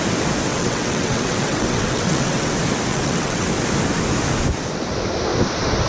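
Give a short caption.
Whitewater rapid rushing and churning right around a packraft running it: a loud, steady roar of water, with splashing close to the boat.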